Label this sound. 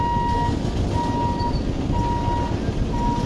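crossing beeper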